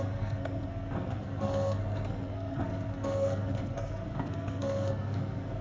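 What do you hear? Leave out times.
DXD50Y liquid sachet packing machine running with its filling pump on.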